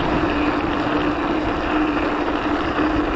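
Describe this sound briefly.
Mountain bike tyres rolling over a gravel and dirt trail, with wind rushing over the action camera's microphone and the bike rattling and knocking over bumps.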